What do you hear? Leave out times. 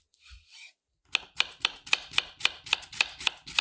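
Kitchen knife cutting an onion on a wooden cutting board.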